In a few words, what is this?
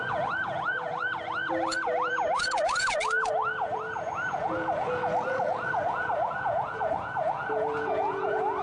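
siren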